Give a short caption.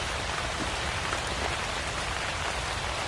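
Steady rain falling: an even hiss of water with scattered drop ticks, slowly growing louder.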